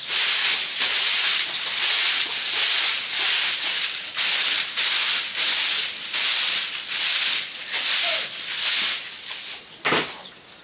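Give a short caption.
Hand broom sweeping a wooden platform.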